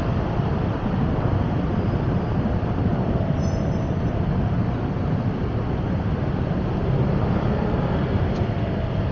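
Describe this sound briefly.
A motorcycle riding through dense city traffic: the small engine runs with a pitch that wavers up and down as it speeds up and slows, over a steady low rumble of road and surrounding traffic noise.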